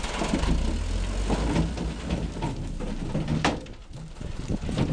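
Stuck dump truck's engine revving hard as its rear wheels spin in loose gravel and rubble, with a sharp clank about three and a half seconds in.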